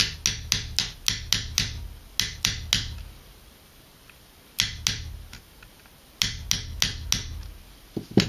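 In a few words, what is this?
hammer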